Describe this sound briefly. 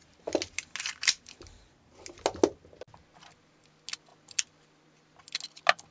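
Hands loading 12-gram CO2 cartridges into air pistols: irregular clicks and small metallic clatter as magazines, grip panels and cartridge screw caps are handled, turned and snapped into place, with a few denser bursts of rattling.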